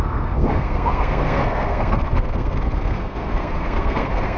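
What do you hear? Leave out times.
Wind rushing over the microphone of a camera carried by a paraglider pilot in flight: a loud, steady buffeting roar, harsher during a few stronger gusts.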